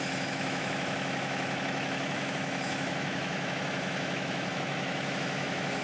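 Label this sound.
tractor engine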